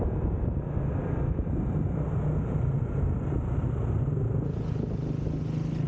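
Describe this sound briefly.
Small motor scooter being ridden along a city street: steady engine drone with road and wind noise.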